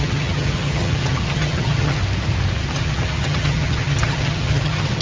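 Steady rain falling, with scattered sharper drops tapping.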